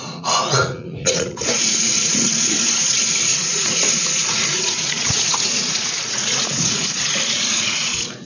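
A few short vocal cries in the first second or so, then a bathroom tap running steadily into a sink for about six and a half seconds before it is shut off abruptly.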